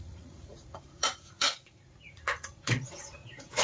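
Whole spices, dried red chillies and black peppercorns among them, spluttering in hot oil in a steel pot: sharp pops and crackles, the first about a second in, about half a dozen in all, with a longer crackle near the end.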